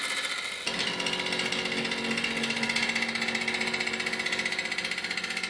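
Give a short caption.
Wood lathe spinning a burl-and-resin blank while a gouge cuts it: a steady hiss of the cut over the lathe's hum.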